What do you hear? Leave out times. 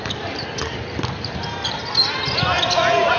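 Basketball arena game sound: a steady crowd murmur with a ball being dribbled on the hardwood court.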